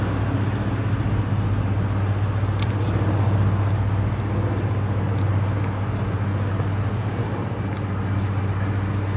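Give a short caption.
Steady low drone of a large bulk carrier's engines carried across the water, a constant hum with a hiss of water and air over it.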